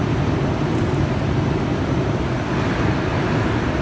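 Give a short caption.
Steady low rumble of a large, empty railway station concourse.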